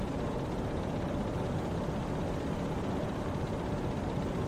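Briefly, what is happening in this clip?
Diesel engines in a U-boat's engine room running steadily, a dense, even drone with no change in speed.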